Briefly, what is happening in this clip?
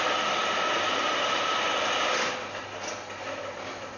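Milling machine running, with sharp lever clunks.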